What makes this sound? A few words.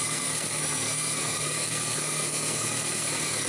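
motorcycle engine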